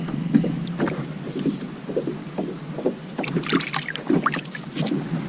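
Handling noise aboard a plastic fishing kayak as a Port Jackson shark is lifted from the water: scattered light knocks, scrapes and rustles, busiest about three to four seconds in.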